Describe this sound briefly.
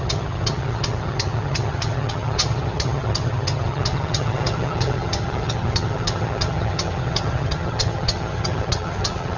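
Small diesel switcher locomotive running.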